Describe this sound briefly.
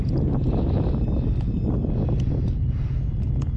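Wind buffeting the camera microphone with a steady low rumble, over irregular knocks and rustles of hands handling a large fluke caught up in a mesh landing net and working at the tangled jig and line.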